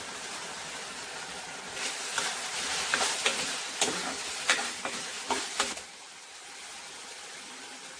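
Tomato and spice masala sizzling in a kadhai on a gas flame. From about one and a half seconds in, a spatula scrapes and clacks against the pan for about four seconds as the masala is stirred, then only the sizzle goes on.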